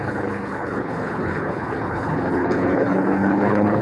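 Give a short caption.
Subaru WRX's turbocharged flat-four engine heard from inside the cabin while driving, its revs rising and falling over and over through the bends, over steady tyre and road noise with scattered light clicks.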